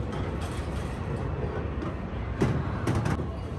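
Roll-a-ball carnival race game in play: balls rolling and knocking on the lanes over steady arcade noise, with a run of sharp clacks about two and a half seconds in.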